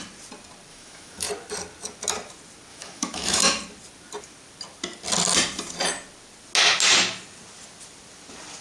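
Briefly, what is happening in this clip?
A steel scriber scratching marking lines onto a steel bar in short separate strokes, about nine of them.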